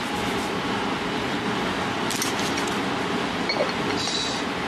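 A few light clinks and a short scratchy rustle as small tools, a stone seal and paper are handled on a desk, over a steady background hum.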